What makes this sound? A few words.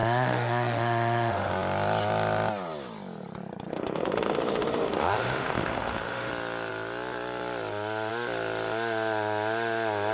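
chainsaw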